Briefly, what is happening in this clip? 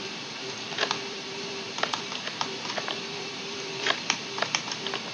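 Computer mouse and keyboard clicks while operating CAD software: about a dozen short, irregular clicks, some in quick pairs, over a faint hum that keeps breaking off and starting again.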